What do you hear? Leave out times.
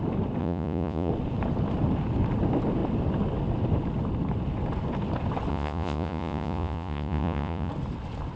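Mountain bike rolling fast down a dirt forest trail: steady tyre rumble over the ground, with a few sharp clicks and knocks from the bike, and wind buffeting the microphone.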